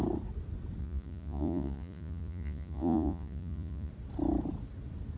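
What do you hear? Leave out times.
Domestic cat purring steadily, close up.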